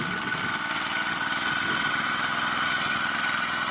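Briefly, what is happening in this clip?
Kubota RT140 single-cylinder diesel engine of a two-wheel walking tractor running steadily under load, hauling a trailer of rice sacks through mud.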